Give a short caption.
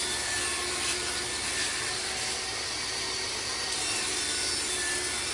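Jobsite table saw running with its blade spinning freely before the board is fed in.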